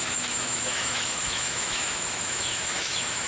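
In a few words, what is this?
insects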